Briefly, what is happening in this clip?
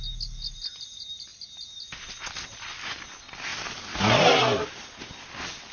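African forest elephant rumbling low.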